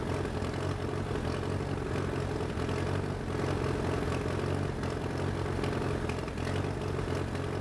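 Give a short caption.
Allis-Chalmers D14 tractor's four-cylinder engine idling steadily while still cold.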